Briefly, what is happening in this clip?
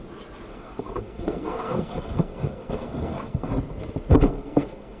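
Wooden panels of a doll armoire being pushed and fitted together by hand, with a side panel's dowel being worked into its hole: scraping and rubbing with a few sharp wooden knocks.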